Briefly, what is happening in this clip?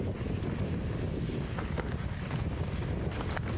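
Wind buffeting an action camera's microphone during a steel hardtail mountain bike descent over rough trail, with a steady tyre rumble and frequent clicks and rattles from the bike over rocks.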